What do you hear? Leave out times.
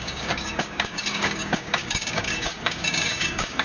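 Automatic rebar stirrup bending machine running, steel rod rattling and clinking through its straightening and feed rollers in a dense, fast clatter of metallic ticks.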